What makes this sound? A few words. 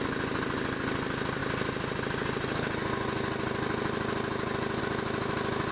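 hydraulic press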